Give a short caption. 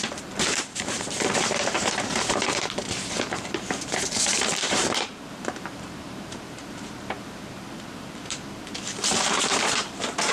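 Plastic bubble mailer crinkling and rustling as it is pulled open and handled, with scattered sharp clicks.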